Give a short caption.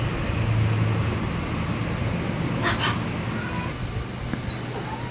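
Outdoor dusk ambience.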